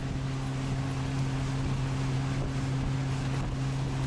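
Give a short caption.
Outboard motor running steadily at speed, driving a motorboat along the river, with wind buffeting the microphone.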